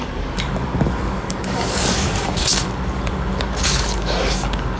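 Close-miked slurping of instant fried noodles, in short hissy bursts from about two seconds in, after a few light clicks of metal chopsticks.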